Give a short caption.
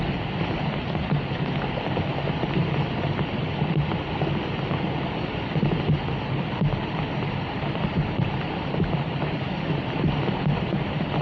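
Steady rain falling on a flooded street, with water running along the gutter, broken by frequent irregular sharp taps and splashes.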